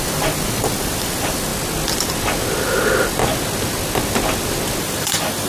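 Knife blade scraping and shaving thin layers off a plastic stopper inside a LEGO pneumatic switch body: a scatter of faint clicks and short scrapes, with a sharper double click about four and a half seconds in.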